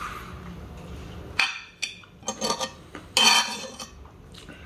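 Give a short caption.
A metal spoon scraping and clinking against a black sizzling plate as food is scooped up, in short clatters at irregular intervals.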